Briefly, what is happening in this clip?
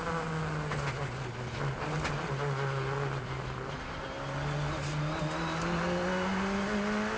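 Radical SR10 race car's turbocharged four-cylinder engine under load on track.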